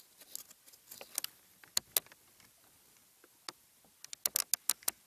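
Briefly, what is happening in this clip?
Intermittent crinkling rustles and sharp clicks from a plastic bag being handled, in short clusters with quiet gaps between.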